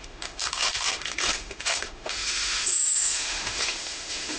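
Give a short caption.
Small plastic bag of round diamond-painting drills crinkling and rustling as it is handled and opened, with scattered clicks.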